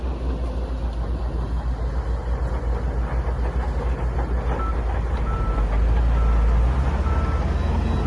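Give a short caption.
Heavy earthmoving machine's diesel engine running under load.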